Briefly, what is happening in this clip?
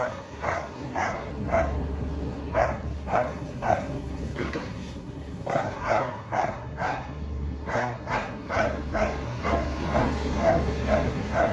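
Golden retriever puppy barking over and over, in quick runs of several barks with short pauses between the runs.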